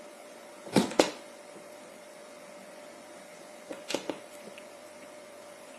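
A steady electrical hum with a few sharp clicks or knocks: two loud ones about half a second in, and three smaller ones around three and a half seconds in.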